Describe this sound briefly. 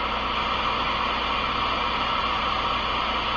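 Steady static hiss from a Galaxy DX 33HML CB radio's speaker with the squelch open and no station coming through, over a low hum. It is band noise while skip conditions have not yet opened.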